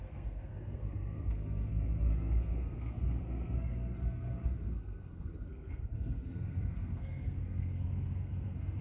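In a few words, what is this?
van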